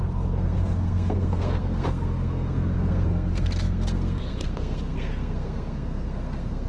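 Bass boat outboard engine running at low, idle-like speed as the boat moves slowly, a steady low hum. The hum steps down a little about four seconds in.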